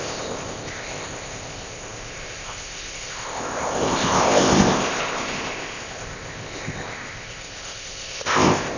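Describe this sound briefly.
Sea waves breaking on a pebble beach and washing back.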